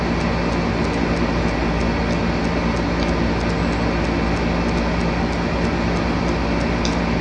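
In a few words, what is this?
room tone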